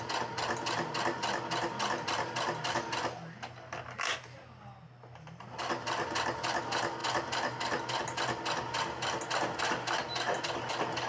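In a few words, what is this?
sewing machine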